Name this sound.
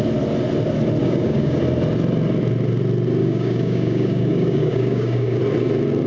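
vehicle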